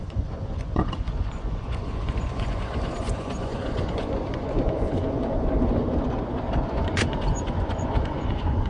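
Large-scale garden-railway freight train rolling past close by: a steady rumble and clatter of wheels on the track. A faint hum runs through the middle, and two sharp clicks stand out, one about half a second in and one near seven seconds in.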